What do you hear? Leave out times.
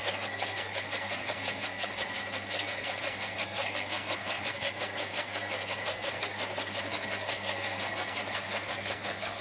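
Electric-motor-driven chaff cutter (toka machine) running steadily while chopping green fodder: a constant motor hum under a rapid, even clatter from the flywheel's cutting blades.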